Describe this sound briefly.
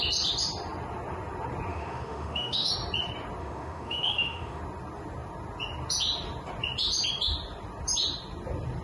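Caged European goldfinch of the large 'major' race singing: short bursts of quick, high chirping notes, phrase after phrase with brief pauses between them.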